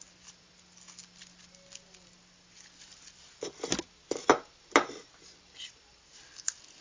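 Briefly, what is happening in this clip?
Hands kneading and squishing sticky slime full of small foam beads, giving faint sticky crackles and clicks.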